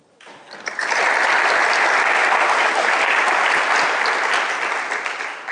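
Audience applauding, many hands clapping at the end of a talk. It builds up about half a second in and slowly tapers off near the end.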